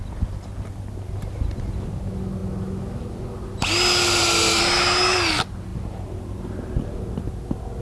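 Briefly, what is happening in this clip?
Cordless drill boring holes into an avocado tree's flare roots.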